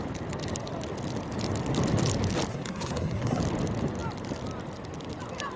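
Outdoor football-pitch ambience: a steady low rumble, typical of wind on the microphone, under distant indistinct shouts of players and spectators, with scattered sharp knocks such as a ball being kicked.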